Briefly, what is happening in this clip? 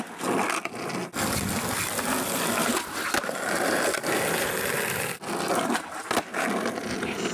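Skateboard rolling on asphalt, with repeated sharp clacks of the tail popping and the board landing as flip tricks are tried.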